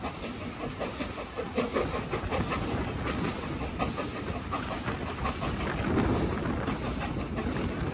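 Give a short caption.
BR Standard 4MT 4-6-0 steam locomotive 75078 working hard up a steep gradient, heard from a carriage window: a rapid, regular exhaust beat mixed with the train's wheels clattering over the rail joints.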